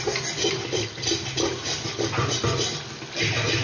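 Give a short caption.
A spatula stirring thick bagoong paste in a metal pot, with many irregular scrapes and knocks against the pot, over a low steady hum.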